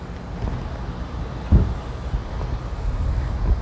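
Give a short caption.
Wind buffeting the phone's microphone as an uneven low rumble.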